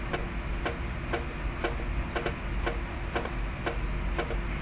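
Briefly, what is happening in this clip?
Computer playback of a snare drum stick-control exercise: an even, unbroken stream of single strokes in triplets at a slow metronome tempo.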